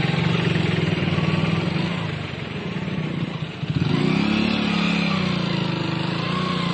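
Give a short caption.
A motorcycle engine running as it rides over a rough sandy track, passing close by a Mahindra B 275 DI tractor's running diesel engine. The noise is steady.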